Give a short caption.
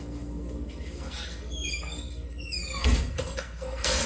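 Interior door being handled while someone walks through the doorway: a short run of squeaky chirps.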